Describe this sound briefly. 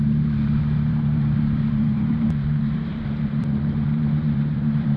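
Jet ski engine running at a steady cruising speed, an even low hum that holds its pitch.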